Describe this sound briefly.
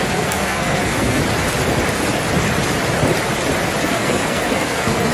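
Heavy rain falling steadily in a thunderstorm.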